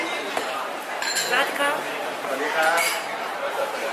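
Restaurant dining-room hubbub: indistinct chatter of other diners, with a few clinks of cutlery and dishes.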